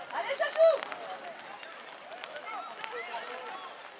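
Young children's voices shouting and calling over one another on a football pitch, the loudest shout about a second in, with scattered short knocks among them.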